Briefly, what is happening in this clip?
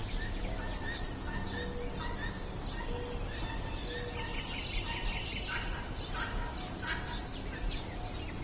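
A dawn chorus of insects giving a steady high drone.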